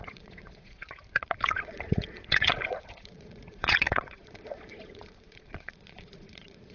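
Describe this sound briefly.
Underwater water noise through a GoPro's waterproof housing.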